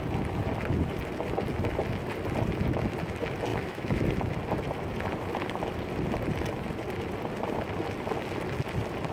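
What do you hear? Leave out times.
Outdoor ambient noise: a steady hiss dotted with many small crackles and ticks.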